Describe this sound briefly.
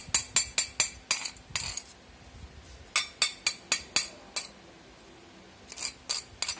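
Light metal-on-metal tapping: a hand tool striking thin metal pieces on a steel block, sharp clinks in quick runs of several strikes with short pauses between runs.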